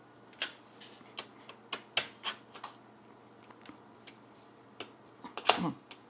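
Irregular sharp clicks and taps of a small hand screwdriver tightening screws into the metal chassis of an all-in-one computer, with the loudest click about five seconds in.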